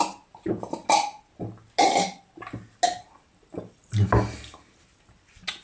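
A person drinking fizzy home-made cola from a glass: a series of short gulps, swallows and breaths. One louder, deeper throat sound comes about four and a half seconds in.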